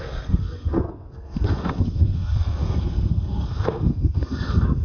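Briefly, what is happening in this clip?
Radio-controlled monster truck's electric motor whining, its pitch rising and falling again and again as the throttle is worked through jumps and landings on the dirt ramps.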